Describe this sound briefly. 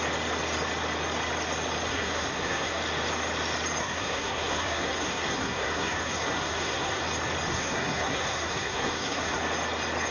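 Truck-mounted borewell drilling rig running steadily under air-compressor power while drilling, with compressed air blowing wet cuttings out of the hole; a low engine hum under an even rushing noise, with no change throughout.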